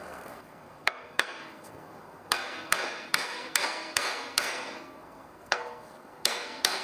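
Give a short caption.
Hammer tapping a tight-fitting wooden half-lap miter joint down into place.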